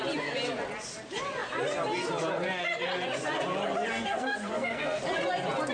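Background chatter of many students talking at once, overlapping voices with no single speaker standing out.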